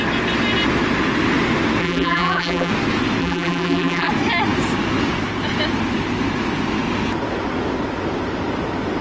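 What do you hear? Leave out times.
Cabin noise of an old Tofaş car on the move with the windows open: a steady rush of wind and road noise over the engine's hum.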